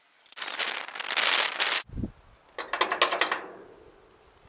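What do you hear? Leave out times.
Scattered metal clinks and knocks, with some rubbing, from handling jack stands and trailer hardware under a steel boat hull.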